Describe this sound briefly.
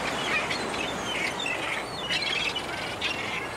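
Seabirds calling in many short chirps over a steady rushing background.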